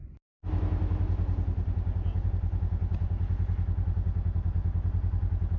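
A vehicle engine idling steadily with an even, low throb. It cuts in about half a second in, after a brief silence.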